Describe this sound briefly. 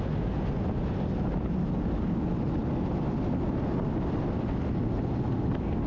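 Onboard sound of an open-wheel race car's engine, carbureted under an open air cleaner, running steadily at low pace speed, about 30 to 40 mph, with the engines of the cars around it. Wind buffets the microphone.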